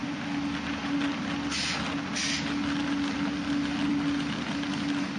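Trains standing at a station platform, idling with a steady low hum, and two short hisses about one and a half seconds in.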